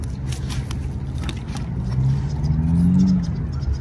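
A motor engine running over a steady low rumble, its pitch rising for a second or so about two seconds in, with scattered small clicks.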